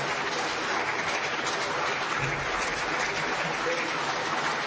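Steady, dense applause mixed with a hubbub of many voices.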